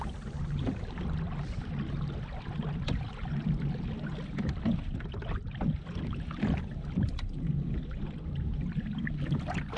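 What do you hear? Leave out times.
Irregular knocks and clicks of gear being handled aboard a fishing kayak on the water, over a steady low rumble.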